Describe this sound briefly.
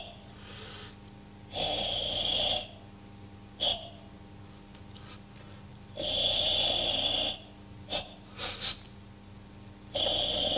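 A karateka's forceful ibuki breathing through the Sanchin kata.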